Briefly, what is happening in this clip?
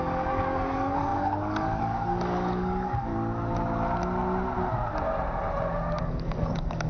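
Nissan 370Z's 3.7-litre V6 revving up and down repeatedly through a drift, heard from inside the cabin, with the tires squealing over it.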